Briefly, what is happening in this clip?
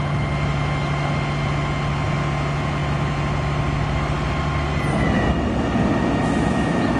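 Crane truck's diesel engine running with the hydraulic pump whining steadily as the National Crane boom is raised.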